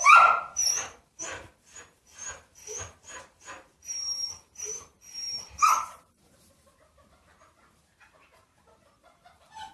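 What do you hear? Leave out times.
A dog barking: a run of short barks.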